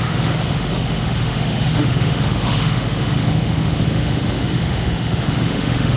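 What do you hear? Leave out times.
Steady low outdoor rumble with a few faint clicks.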